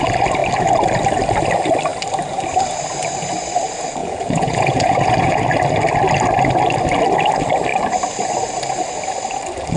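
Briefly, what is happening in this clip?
Scuba diver breathing through a regulator underwater: a short hiss on each inhale.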